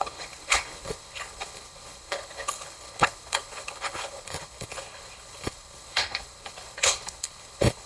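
Small sharp clicks and taps of DDR3 SO-DIMM memory modules being pushed into a laptop's memory slots and snapping into the slot clips. The loudest clicks come about half a second in and twice near the end, with lighter ticks of handling between them.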